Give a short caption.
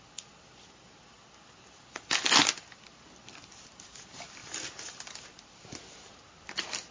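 Plastic packaging crinkling and rustling as a laptop screen panel is handled on a padded plastic mailer.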